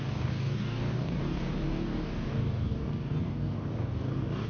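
Side-by-side UTV's engine running steadily as it drives through an off-road mud track, its pitch rising near the end as it revs up.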